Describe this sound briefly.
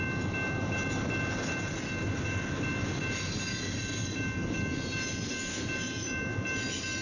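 Freight train's covered hopper cars rolling past at speed: a steady rumble of wheels on rail with a dense rattling clatter over it. Several steady high-pitched tones sound above it.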